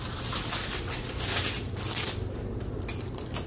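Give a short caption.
Protective plastic film on a diamond-painting canvas being smoothed flat with a ruler and hands.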